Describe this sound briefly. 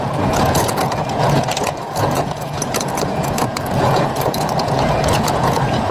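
Hand-cranked Protocycler grinder's stacked steel cutter discs chewing up a piece of 3D-printed plastic support: an irregular run of crunching and sharp snapping clicks as the plastic is cracked into shreds.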